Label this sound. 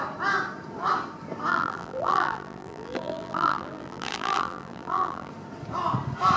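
bird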